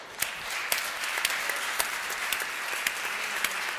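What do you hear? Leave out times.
Audience applauding.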